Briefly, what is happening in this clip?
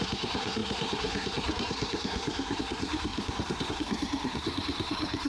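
Công nông's single-cylinder diesel engine running with a fast, even chugging.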